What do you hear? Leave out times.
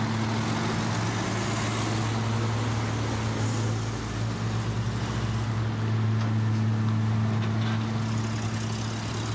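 Diesel engines of an asphalt paver and the tipper truck feeding it, running steadily with a constant low hum.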